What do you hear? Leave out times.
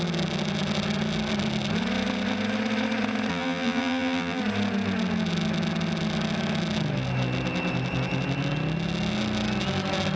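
DJI Phantom 2 quadcopter's electric motors and propellers spooling up for take-off, heard from the GoPro mounted on the craft.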